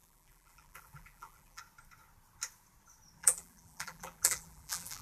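Light metal clicks and ticks as a 3 mm Allen key turns out and frees the small bolt holding an air rifle's bolt handle. The clicks are scattered and faint at first, then louder and more frequent over the last two seconds.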